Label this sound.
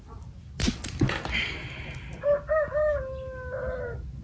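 rooster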